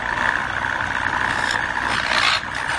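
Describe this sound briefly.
Handheld electric drill whining steadily as it bores into a solid wood table top, in two spells. After a short lull, an electric wood lathe runs with a higher two-pitched whine while a chisel scrapes and knocks against the turning spindle.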